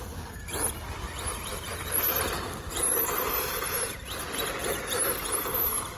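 Schumacher Cougar Classic RC buggy taking off across rough concrete. Its 17-turn brushed electric motor and gearbox whine high, rising and falling several times with the throttle, over the rasp of the tyres on the surface.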